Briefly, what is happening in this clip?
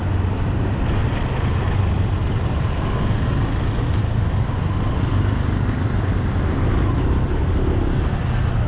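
Steady road traffic noise: a continuous rumble of passing vehicles, with a few faint clicks early on.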